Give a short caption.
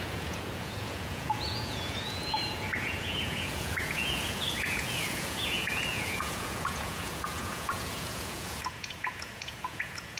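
Small birds calling and singing in quick whistled notes over a steady outdoor rushing background.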